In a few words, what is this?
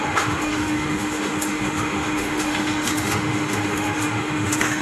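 budgerigar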